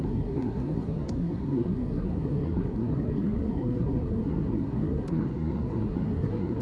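Steady cabin noise of a jet airliner in flight: a dense low rumble of engines and airflow with a faint steady hum above it.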